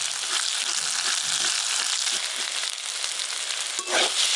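Water spinach sizzling in mustard oil in a metal kadai, with a metal spatula scraping and stirring through the greens; a sharp click of the spatula about four seconds in.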